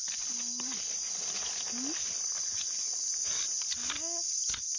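Steady high-pitched drone of forest insects, with short scrapes and ticks of a digging tool working through damp soil.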